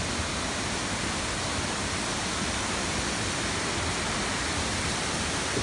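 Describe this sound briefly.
Khlong Lan Waterfall's water crashing down onto the rock below: a loud, steady rush of falling water.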